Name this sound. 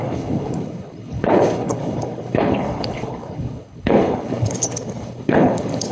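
fireworks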